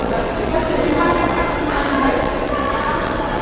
Recording of an airport ambiance.
Recorded with Zoom H4
Barcelona, Catalunya, España, 5 August 2021